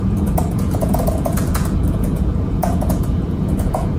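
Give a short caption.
Typing on a keyboard: irregular soft key clicks in short runs, over a steady low background hum.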